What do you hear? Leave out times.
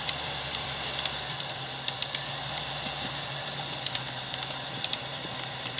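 Hand-operated cable jack (come-along) ratcheting under load as its handle is pumped.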